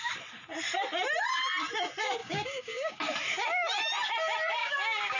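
Several women laughing hard together, with overlapping high-pitched peals of laughter.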